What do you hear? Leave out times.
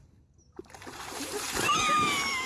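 Dog splashing through shallow water as it lunges forward.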